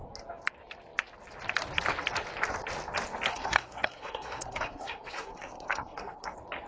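Irregular sharp clicks, densest through the middle, over a steady background hiss.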